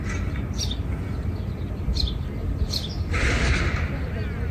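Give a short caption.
Small birds chirping on and off in short high calls over a steady low rumble of outdoor background noise.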